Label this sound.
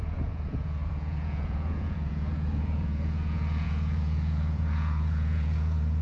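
aircraft engine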